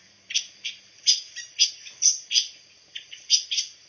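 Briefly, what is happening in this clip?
Caged pancawarna songbird calling.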